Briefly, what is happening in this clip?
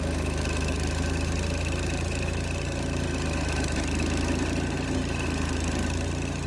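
An old Vermeer stump grinder's engine running steadily.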